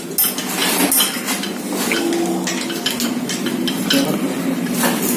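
Metal hand tools clinking and knocking against a gearbox's steel casing and bolts as a spanner works the bolts, a few sharp clinks scattered through.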